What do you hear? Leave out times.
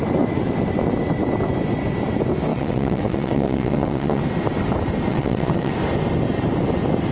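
Boeing 757-200 jet engines on the landing roll.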